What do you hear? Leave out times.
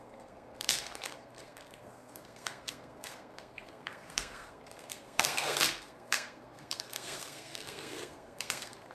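Irregular handling noises: knocks, clicks and short rustles of objects being moved about, uneven in loudness.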